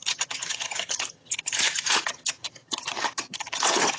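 Foil wrapper of a trading-card pack being torn open and pulled apart by gloved hands: a dense run of crinkling and crackling, loudest about two seconds in and again near the end.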